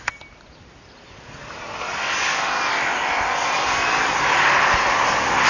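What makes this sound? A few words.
car engine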